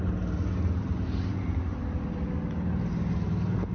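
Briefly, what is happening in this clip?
Steady low-pitched hum.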